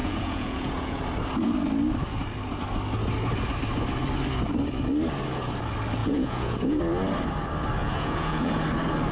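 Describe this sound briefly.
A 2024 Husqvarna TE300's single-cylinder two-stroke engine being ridden, revving up and dropping back again and again as the throttle is worked.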